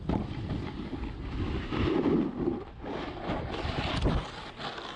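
Wind rushing over a helmet-mounted action camera's microphone as a snowboard slides and scrapes over packed snow, with a few sharp knocks and bumps along the way.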